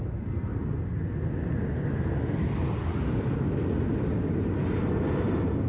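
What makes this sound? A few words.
jet airliner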